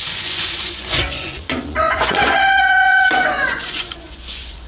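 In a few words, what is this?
rooster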